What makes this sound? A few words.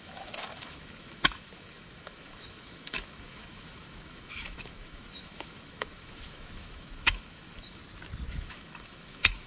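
mattock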